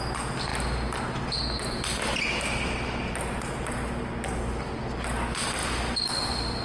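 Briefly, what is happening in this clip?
Table tennis ball hit back and forth in a warm-up rally: quick clicks of the ball off the paddles and the table. A few short high squeaks and a steady low hum sound underneath.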